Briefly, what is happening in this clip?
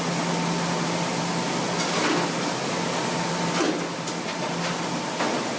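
Commercial conveyor dishwasher and the heated air curtain over its exit running together: a steady rushing hum, with a few short knocks of plastic dishware on the conveyor.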